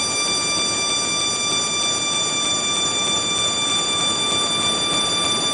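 CO2 laser marking machine running as it marks an acrylic sheet: a steady high-pitched whine with a ladder of overtones over a steady rushing machine noise.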